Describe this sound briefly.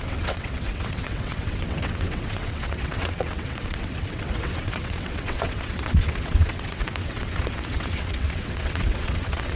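Steady hiss of light rain falling on dry leaf litter.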